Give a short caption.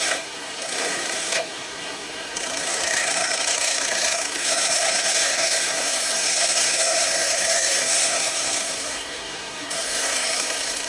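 Wood lathe running with a spindle gouge cutting the spinning ambrosia maple ring blank: a steady scraping of wood being turned down over the motor's hum, dropping out briefly several times as the tool comes off the wood.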